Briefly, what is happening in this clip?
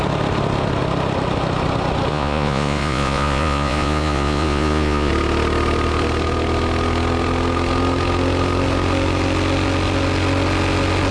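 Small single-cylinder engine of a hot-rodded mini bike with a 22 mm carburetor, running under load on a test pass.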